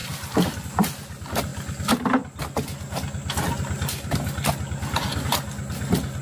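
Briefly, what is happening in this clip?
A small boat engine idling steadily at a low, even pulse, with irregular knocks and clatter throughout.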